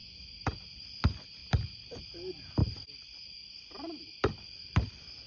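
A boardball being hit, slapped and caught in play: about seven sharp smacks at irregular intervals. A steady high chorus of night insects such as crickets runs under them.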